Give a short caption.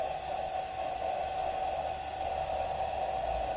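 Hair dryer running steadily, blowing hot air to soften the double-sided tape of a phone's back cover.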